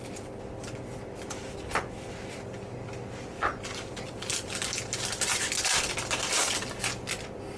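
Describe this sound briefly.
Trading cards and plastic being handled on a table: two sharp taps.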